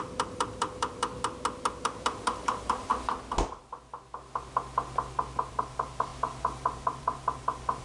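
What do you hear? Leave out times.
GE refrigerator knocking from inside the upper back of the freezer.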